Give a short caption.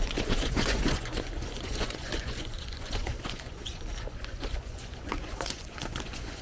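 Bicycle rolling over a rough path: scattered crunching and rattling clicks over a steady low rumble.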